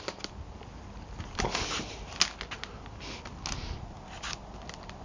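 Handling noise: a sharp knock right at the start, then scattered light clicks and taps over a faint steady hiss.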